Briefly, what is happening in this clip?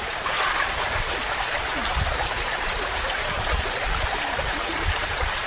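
Steady rushing of a nearby stream.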